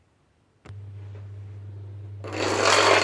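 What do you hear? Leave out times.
Lines of toy dominoes toppling onto a wooden floor.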